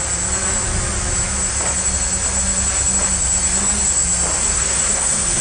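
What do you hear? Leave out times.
Small electric quadcopter's brushless motors and propellers buzzing steadily, with a high whine, the pitch wavering up and down as the throttle changes.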